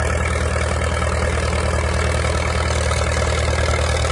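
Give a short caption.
International Harvester TD-6 crawler's diesel engine working steadily under load as it pushes a vee snowplow through deep snow, growing louder as it comes closer.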